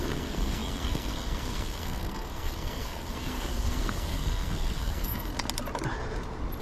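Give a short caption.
Wind rushing over an action camera's microphone while riding a mountain bike, with the bike rattling over rough ground.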